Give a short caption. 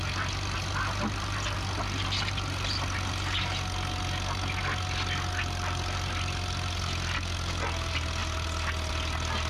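Farmall B tractor engine running steadily under load as it pulls a weight sled, with scattered clicks and clanks from the sled.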